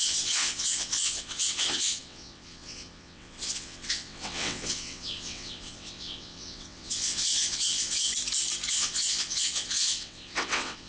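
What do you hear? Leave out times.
Bursts of light clicking and metallic clatter as hand tools and cut lengths of garden hose are handled on a steel workbench, in three clusters, over a faint steady low hum.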